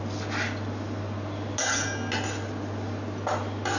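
Kitchen knife cutting figs on a wooden cutting board with soft knocks. About two seconds in there is a sharp metal clink that rings briefly, at the stainless steel bowl the cut pieces go into, followed by a few lighter clicks.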